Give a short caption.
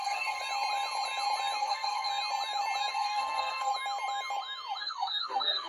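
Several weather alert radios sounding their alarms together for an incoming special marine warning.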